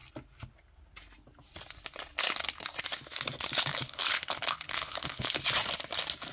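A trading-card pack wrapper being torn open and crinkled, a dense crackling that starts about two seconds in after a few faint clicks and keeps going.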